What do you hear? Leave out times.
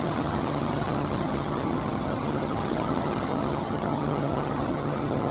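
Engines of several wooden fishing boats running steadily as they come in at speed, a continuous drone with a faint wavering hum, over the wash of their bow waves.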